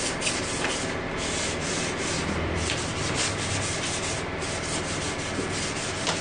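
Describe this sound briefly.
Wet sanding of a primed steamer-trunk lid by hand with a small piece of sandpaper: quick, continuous back-and-forth rubbing strokes.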